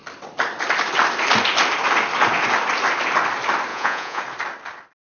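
Audience applauding, building within the first second and then cut off abruptly near the end.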